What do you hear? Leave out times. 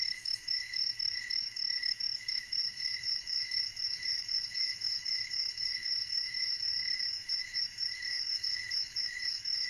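Insects chirping in a steady, continuous chorus.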